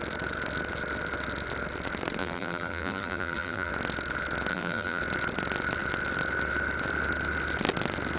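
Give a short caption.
Yamaha Lagenda 115Z underbone motorcycle's single-cylinder four-stroke engine running steadily while riding, mixed with wind and road noise.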